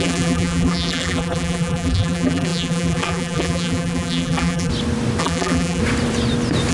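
Phillips screwdriver turning a screw out of a plastic interior trim panel: a handful of sharp, irregular clicks and ticks of the tool and screw against the plastic, over a steady low hum.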